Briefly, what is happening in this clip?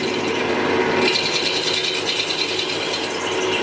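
A few knocks and clicks over a low hum.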